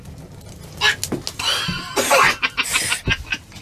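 Men laughing in short, breathy bursts, with a few sharp knocks among them.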